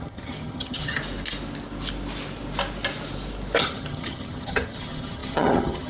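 Scattered metal clicks and knocks as the steel lever arm and weight of a bench-top oil friction tester are handled and set back in place, the loudest knock about two-thirds of the way through.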